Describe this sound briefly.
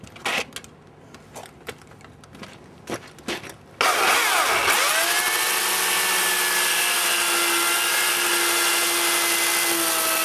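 A few knocks.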